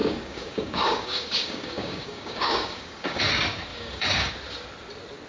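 A weightlifter's short, sharp breaths as he sets up over the barbell before a clean: about five faint ones, roughly a second apart.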